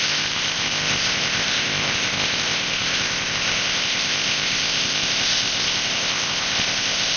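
Powered pole-mounted olive harvester working in the canopy, its beating head making a steady, rapid mechanical rattle.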